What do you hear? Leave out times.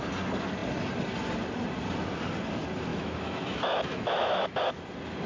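Empty Norfolk Southern coal hopper cars rolling steadily past, their wheels rumbling and clacking over the rail joints.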